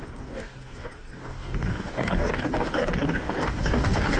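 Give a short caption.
Mountain bike riding down a rough dirt and gravel trail: tyres rolling over the ground with frequent clattering knocks and rattles from the bike.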